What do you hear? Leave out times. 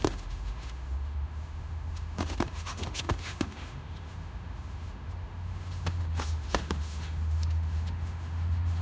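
Boxing gloves smacking as punches land and are blocked in sparring: a scatter of sharp slaps, several in quick succession, with feet shuffling on grass.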